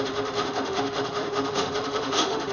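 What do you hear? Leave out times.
Domestic electric sewing machine running steadily at an even pace while stitching a line of shirring.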